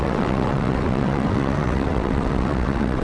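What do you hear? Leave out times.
A 2021 Yamaha R1's crossplane inline-four, through a full Akrapovic exhaust, running hard at high speed under a loud rush of wind noise.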